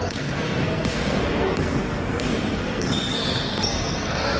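Basketball game in a gym: a ball bouncing on the court over steady hall noise, with a few short high squeaks about three seconds in and near the end.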